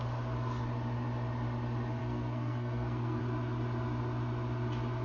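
Steady low mechanical hum with a hiss over it, like a running fan or ventilation unit, with a couple of faint ticks.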